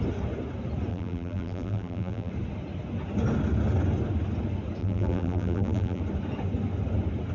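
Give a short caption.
Steady engine drone and road noise inside a moving bus cabin, with occasional rattles and knocks.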